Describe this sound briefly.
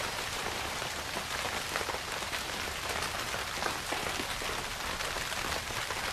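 Steady rain falling on a tent, a dense, even patter of drops on the fabric.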